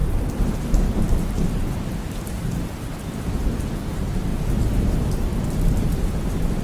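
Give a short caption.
Thunder rolling over steady rain.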